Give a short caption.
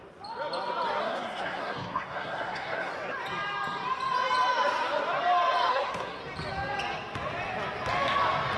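A basketball dribbled on a hardwood gym floor, among the unintelligible calls of players and spectators that echo in the gym.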